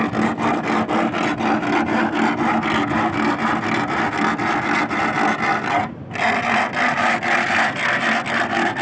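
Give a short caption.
A steel rod rasped back and forth against a wooden stake driven into the seabed: a continuous grating scrape of rapid strokes, with a few brief breaks. The noise and vibration are meant to make sea worms (sasing) come up out of the sand by themselves.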